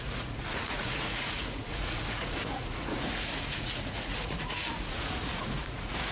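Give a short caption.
Bubble wrap and plastic packing rustling and crinkling as it is pulled about by hand, in soft irregular bursts with a few small clicks.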